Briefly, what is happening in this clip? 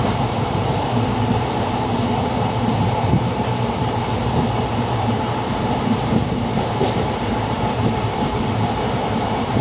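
Passenger train running at speed, heard from aboard: a steady running noise of the wheels on the rails with a low hum underneath.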